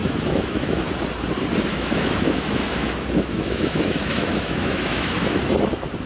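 Strong wind buffeting the microphone over the steady wash of choppy sea waves.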